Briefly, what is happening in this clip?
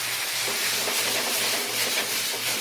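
Red wine vinegar hitting a hot frying pan of onion, garlic and flour, sizzling with a steady hiss as it boils off in a burst of steam.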